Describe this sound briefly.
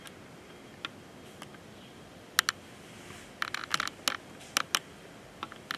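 Scattered sharp clicks and short scraping rattles, irregular and sometimes bunched in quick runs, over a faint steady background hiss.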